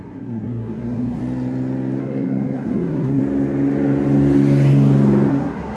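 An engine running at a steady pitch, growing louder over about five seconds, then dropping away abruptly near the end.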